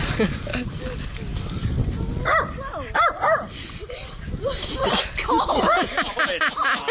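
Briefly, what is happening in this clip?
A person jumping off a dock into a lake.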